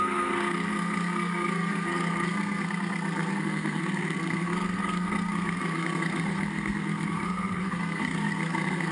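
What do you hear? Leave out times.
Tricopter's three electric motors and propellers, heard from the onboard camera, running in flight as a steady buzzing whine. The pitch wavers as the throttle changes.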